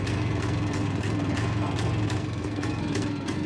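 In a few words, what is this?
motorcycle engine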